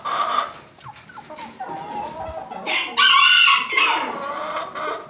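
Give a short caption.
Caged show chickens: roosters crowing several times, with hens clucking in between.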